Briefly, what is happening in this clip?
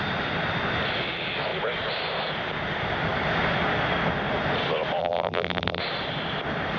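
Twin General Electric F404 jet engines of a Blue Angels F/A-18 Hornet running as the jet taxis along the runway.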